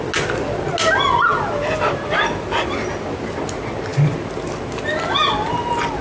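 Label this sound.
dog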